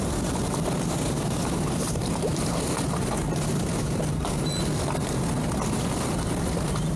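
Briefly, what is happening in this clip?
Twin outboard motors of a towboat running steadily under way, towing a disabled yacht on a line astern, with a constant low drone and water wash.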